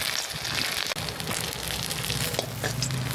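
Banana-leaf parcels of potol paturi sizzling in a little hot oil in a metal wok, with sharp clicks and scrapes of a metal spatula against the pan as they are lifted out.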